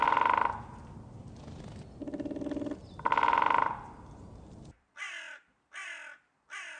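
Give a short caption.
A run of bird recordings.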